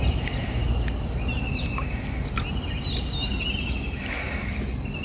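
Outdoor riverside ambience: a steady insect trill with a few short bird calls, over a low steady background noise.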